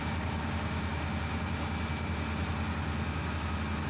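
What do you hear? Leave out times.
Heavy vehicle engines running steadily: a constant low hum under a steady rushing noise, with no change.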